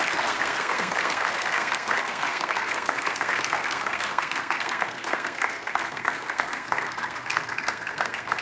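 A large audience applauding: many hands clapping at once in a dense, steady wash.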